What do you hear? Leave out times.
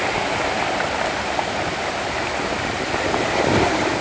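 Small sea waves washing onto the shore.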